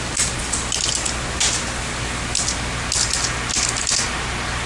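Computer keyboard typing, faint: short keystroke clicks in small irregular runs with brief pauses between them.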